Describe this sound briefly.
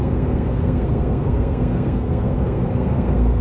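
Loaded container lorry's diesel engine and road noise while driving, a steady drone.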